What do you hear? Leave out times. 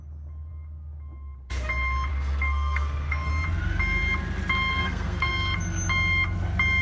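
Automated side-loader garbage truck working: its diesel engine runs and revs, with a whine that rises and falls.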